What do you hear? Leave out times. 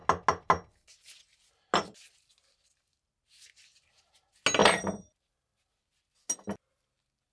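Small steel parts of a WW2 British spike bayonet being handled and taken apart by hand: scattered metal clicks and clinks.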